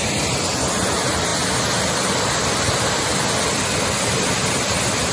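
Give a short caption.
Steady rush of a mountain waterfall pouring down a rock face.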